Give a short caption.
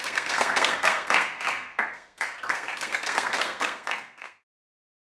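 A crowd applauding: dense clapping that swells and dips a few times.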